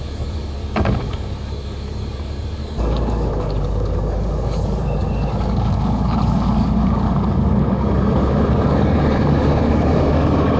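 Stryker eight-wheeled armored vehicle: one sharp metallic clank about half a second in over a low idle, then its diesel engine and tyres get abruptly louder and keep building as it pulls away.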